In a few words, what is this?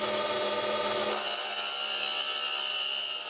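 wood lathe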